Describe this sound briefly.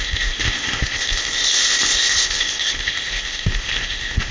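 Mountain bike riding along a dirt trail: a steady low rumble from the tyres and ride, with irregular sharp knocks and rattles as the bike goes over bumps.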